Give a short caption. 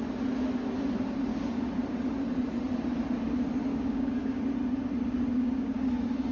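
Minsk Metro train.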